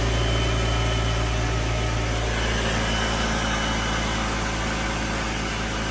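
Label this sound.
air compressor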